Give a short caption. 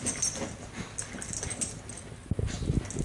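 An American Eskimo dog and a small brown dog play-fighting on carpet: soft, scattered dog vocal noises and the scuffle of their bodies.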